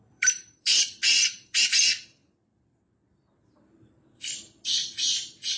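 Black francolin calling: two phrases about two seconds apart, each a quick run of four or five high, raspy notes.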